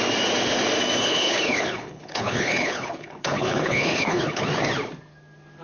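Electric blender run three times: a steady run of about two seconds, then two short bursts, each time speeding up and winding down.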